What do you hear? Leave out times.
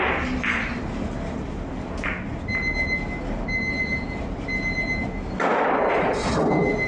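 Pool break shot.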